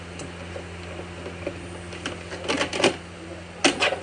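A plastic VHS clamshell case and cassette being handled as the tape is taken out: a few faint clicks, then two clusters of sharper plastic clicks and rattles near the end. A steady low hum runs underneath.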